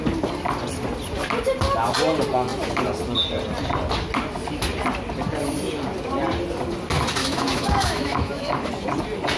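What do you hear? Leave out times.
Indistinct voices calling out across an outdoor football pitch during play, with scattered short, sharp knocks.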